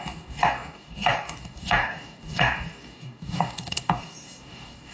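Chef's knife slicing stalks of hearts of palm into rounds on a wooden cutting board: about eight even chopping strokes, roughly one and a half a second, each a sharp knock on the board, stopping about four seconds in.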